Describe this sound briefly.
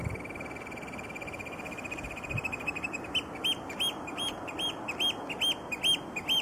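Eurasian oystercatcher piping.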